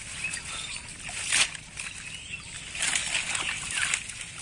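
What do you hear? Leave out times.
Hands sloshing and splashing through shallow muddy water and water hyacinth plants, in irregular small splashes.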